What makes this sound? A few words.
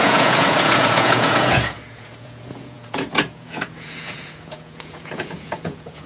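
toy train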